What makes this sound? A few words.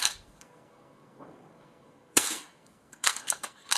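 air rifle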